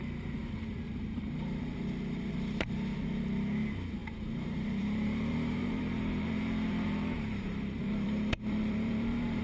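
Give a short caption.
Can-Am quad bike engine running as it is ridden along a rough dirt lane, its revs rising and falling repeatedly with the throttle. Three sharp knocks cut through, the loudest sounds in the stretch.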